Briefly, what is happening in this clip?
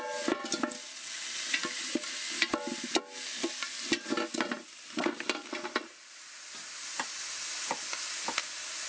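Chunks of cow-leg bone and meat clanking and knocking as they are tipped from a basket into a large aluminium pot.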